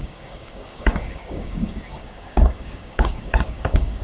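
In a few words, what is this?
key clicks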